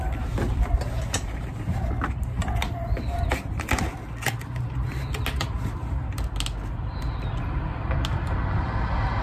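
Irregular small clicks and taps from a steel side-step bracket and its padded piece being handled and fitted by hand, with a couple of sharper clicks about three and a half and five seconds in.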